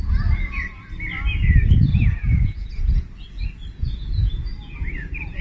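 Many small songbirds chirping and twittering in quick, short calls. Underneath runs a low, uneven rumble on the microphone, heaviest about two seconds in.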